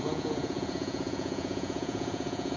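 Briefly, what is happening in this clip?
Steady drone of an engine idling in the background, with a few light metallic clicks and taps.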